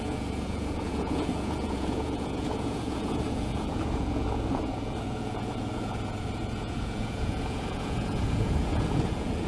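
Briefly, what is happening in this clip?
Suzuki V-Strom 650's V-twin engine running steadily as the motorcycle rides over a gravel road, under a constant haze of tyre and wind noise.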